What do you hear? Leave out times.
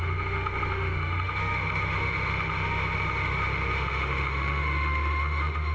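Two-seater go-kart's motor running hard under load, its pitch repeatedly rising and falling as the kart speeds up on the straights and slows for the corners, over a steady low rumble.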